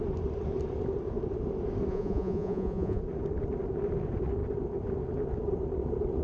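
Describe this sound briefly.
Wind noise rushing over the Garmin VIRB action camera's microphone as the bike moves at about 30 km/h. It is a steady rumble with a constant hum underneath.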